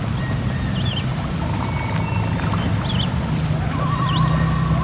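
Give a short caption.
Pond-side animal calls.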